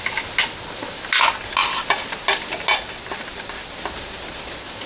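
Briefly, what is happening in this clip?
Small metal fixings and a metal exhaust heat shield clinking and tapping as they are handled and fitted against a motorcycle silencer: a series of light, separate clicks.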